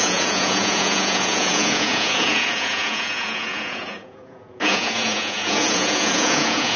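Electric hand planer running and cutting along the edge of a wooden batten, a steady motor whine under rough cutting noise. It cuts out briefly about halfway through, starts again and begins to die down near the end.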